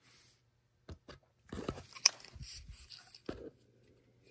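Handling noise from a blower motor assembly with plastic fan wheels being turned over in the hands: scattered clicks, light knocks and rustles, the sharpest click about one and a half seconds in.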